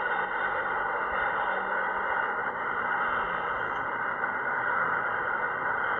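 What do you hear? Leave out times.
Steady jet noise from an Airbus A340's four turbofan engines as the airliner climbs out after takeoff.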